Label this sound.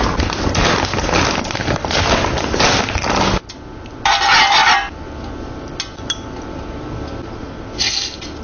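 frying food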